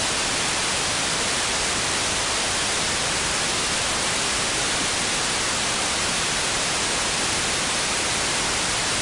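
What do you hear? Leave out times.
Steady hiss of an SDR radio receiver tuned to the ISS downlink on 145.800 MHz with no signal left to hear: the station is sinking below the horizon at loss of signal.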